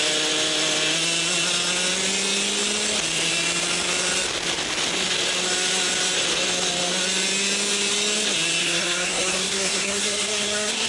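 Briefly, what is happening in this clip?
Rotax DD2 kart's 125 cc two-stroke single-cylinder engine at racing speed, heard onboard.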